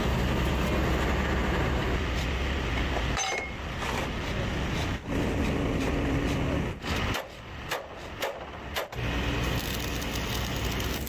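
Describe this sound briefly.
Hammer blows on steel truck chassis rails: sharp metallic clangs at irregular intervals.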